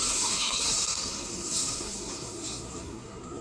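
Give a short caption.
Butter sizzling in a hot pan: a hiss that starts suddenly and slowly eases off.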